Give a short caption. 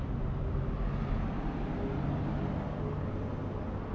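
Road traffic: a steady drone of passing vehicle engines and tyres, with a low hum throughout.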